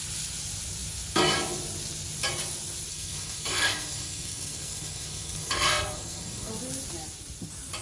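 Metal spatula scraping across the steel top of a Blackstone flat-top griddle in four short strokes, over the steady sizzle of burger patties frying.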